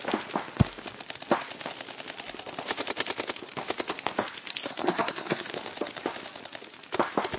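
Paintball markers firing fast strings of shots, a dense rattle of sharp pops throughout. One louder, deeper knock comes just under a second in.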